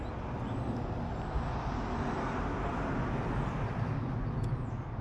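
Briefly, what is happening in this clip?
Steady road traffic noise: a low, even rumble with no single event standing out.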